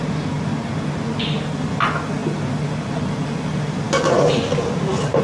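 Perforated metal skimmer spoon stirring jaggery into hot water in a metal pot, knocking and clinking against the pot's sides. There is a single clink about one and a half seconds in, then a run of clinks from about three and a half seconds in, the last ones ringing.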